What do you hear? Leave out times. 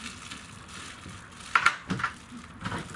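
Plastic bag or packet crinkling and rustling as it is handled.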